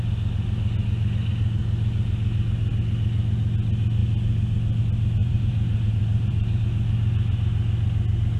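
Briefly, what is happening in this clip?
Low, steady rumble of an approaching train that grows gradually louder.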